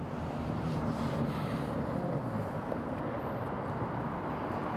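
Busy city street ambience: steady traffic noise with a low engine hum running underneath.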